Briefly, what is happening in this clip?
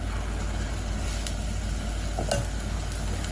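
Beer-battered shrimp deep-frying in hot oil.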